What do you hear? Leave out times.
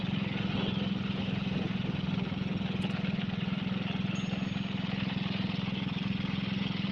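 Small motorcycle engine running steadily while riding along.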